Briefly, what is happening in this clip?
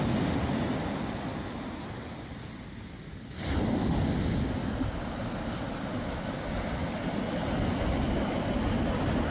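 Sea waves breaking and washing over a pebble shore.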